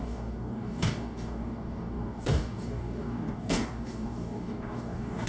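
Stipple brush on a pole slapped up against a drywall ceiling coated in wet joint compound: five sharp dabs, each a second or more apart, over a low steady hum.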